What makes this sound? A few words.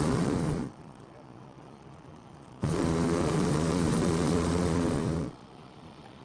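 balloon burner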